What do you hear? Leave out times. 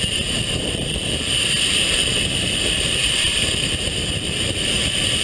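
Zip wire ride at speed: wind rushing over the microphone, with the steady high whine of the trolley's pulley wheels running along the steel cable.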